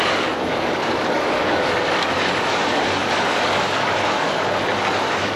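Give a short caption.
EMD GP-9 diesel-electric locomotive's 16-cylinder 567 two-stroke diesel engine running, loud and steady from inside the cab, mixed with the rumble of the train on the rails.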